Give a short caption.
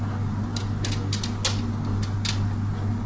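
Steady low hum with a scattering of short, light clicks and taps.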